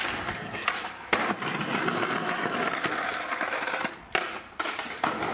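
Skateboard wheels rolling on rough concrete, with several sharp clacks of the board hitting the ground, the loudest about a second in.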